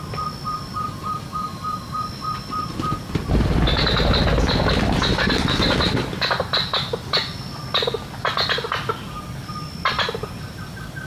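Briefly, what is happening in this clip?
Puyuh gonggong (hill-partridge) call.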